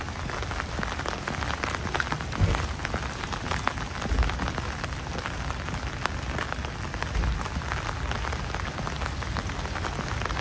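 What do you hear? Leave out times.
Steady rain falling, with many small raindrop ticks over an even hiss.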